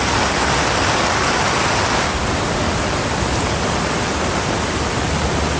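Muddy runoff water pouring down a hillside onto the road in torrential typhoon rain: a steady rushing noise of water. About two and a half seconds in it changes to a flatter, even hiss of heavy rain and water running across the road surface.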